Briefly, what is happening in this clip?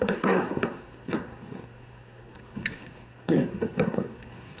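Metal pry tool and wrench scraping and clicking against the base of a wiper arm on its pivot spindle as the tight arm is levered.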